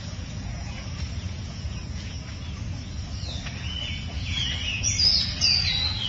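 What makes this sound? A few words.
rooster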